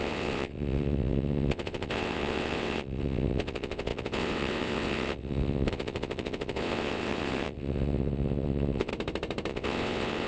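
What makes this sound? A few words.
minigun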